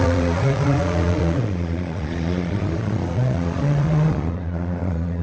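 Demolition derby car engines revving: one climbs in pitch, then drops away sharply about one and a half seconds in, and another revs up briefly near the four-second mark, over a steady background of engine and arena noise.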